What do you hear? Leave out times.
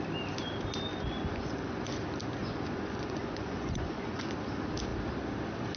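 Lock pick and tension wrench working inside a padlock's keyway: irregular small metallic clicks and ticks as the pick lifts and sets the pins. Underneath runs a steady low hum.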